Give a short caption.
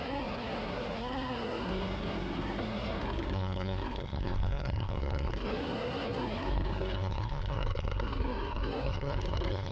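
Motorcycle engine running at a steady cruising speed, with heavy wind rush on the microphone. The wind swells a few times.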